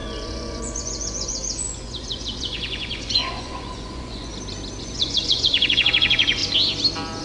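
Songbirds singing: quick falling trills of repeated short notes, the loudest and fastest run about four and a half to six and a half seconds in.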